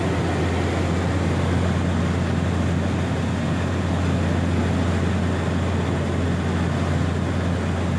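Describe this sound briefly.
Cabin noise of a de Havilland Turbine Otter's GE H80 turboprop engine and propeller in flight, a loud, steady drone.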